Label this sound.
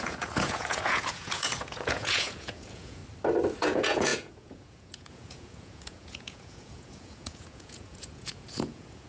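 zipper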